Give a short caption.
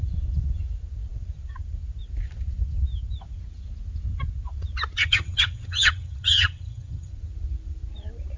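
Young chick cheeping in short scattered calls as it is held and handled.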